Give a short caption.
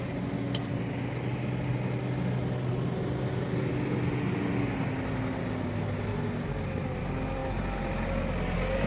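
JCB 3DX Plus backhoe loader's diesel engine running steadily.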